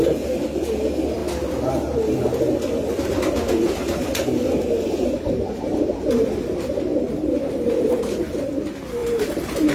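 A loft full of domestic pigeons cooing together, a dense and unbroken chorus of overlapping coos.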